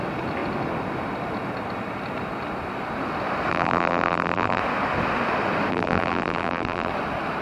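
Small waves washing in over a sandy beach's shallows, a steady rush that swells about halfway through and again near the end.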